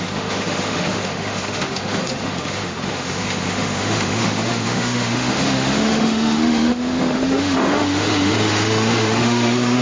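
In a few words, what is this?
vehicle engine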